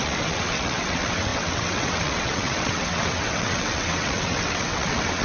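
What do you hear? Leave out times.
Blodgett Canyon waterfall.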